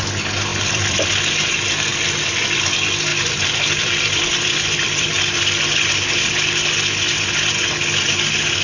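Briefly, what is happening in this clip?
Whirlpool AWG 371 front-loading washing machine on its rinse cycle: the drum motor hums steadily as it tumbles the wet laundry.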